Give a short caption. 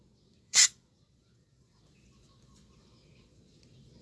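Aerosol cleaner sprayed through an extension straw onto a dirty motorcycle throttle body in short hissing bursts.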